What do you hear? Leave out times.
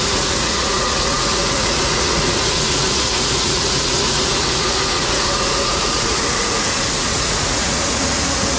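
Grain pit auger running steadily while shelled corn pours from a hopper-bottom trailer's open gate into the pit, giving an even mechanical rush over a low hum.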